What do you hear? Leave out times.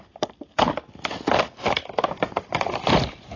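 Clear plastic toy packaging crackling and snapping in quick, uneven handling noises as a toy train and its parts are pulled out of the blister tray.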